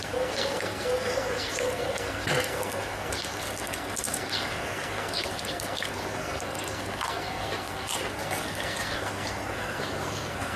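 Crunching and chewing of crispy fried salmon and its skin, a scatter of sharp crackles, with birds calling in the background.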